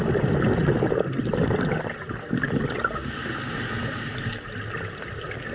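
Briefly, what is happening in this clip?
Scuba diver breathing through a regulator underwater.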